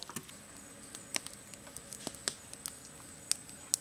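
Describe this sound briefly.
Wood fire crackling under a large cooking pot: scattered sharp pops and clicks at irregular times.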